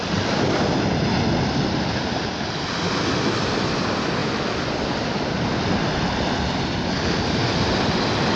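Baltic Sea surf: small waves breaking and washing up a sandy shore, a steady rushing wash that swells briefly about half a second in.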